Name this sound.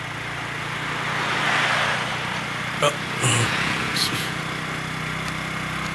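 scooter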